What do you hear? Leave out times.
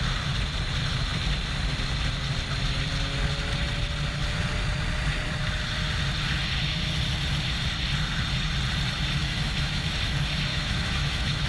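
Triumph Daytona 675's three-cylinder engine with an Arrow exhaust running steadily at highway cruising speed, under heavy wind rush over the camera microphone. A few faint, slow changes in engine pitch come and go.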